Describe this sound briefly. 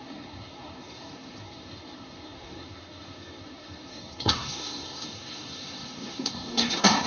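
Minced meat cooking in a little water in a wok over a gas flame.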